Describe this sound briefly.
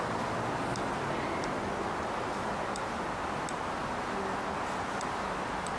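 Steady background hiss of an outdoor night recording, with about half a dozen faint, sharp little ticks scattered through it.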